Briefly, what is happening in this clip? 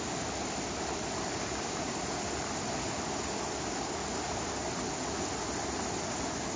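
Waterfall cascading down a rock face into a pool and over rocks: a loud, steady, unbroken rush of water.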